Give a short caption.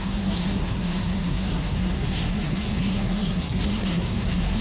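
Ambient sound-design bed: a steady low drone with faint scattered ticks and a few small high chirps over it.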